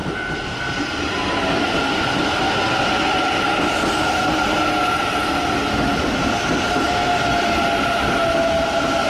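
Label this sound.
train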